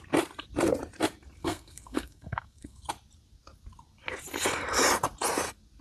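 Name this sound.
chewing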